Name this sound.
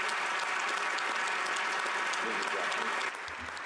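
applause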